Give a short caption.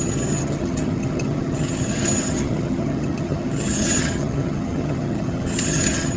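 Lenox hacksaw blade drawn slowly across a steel electrical pipe held in a vise.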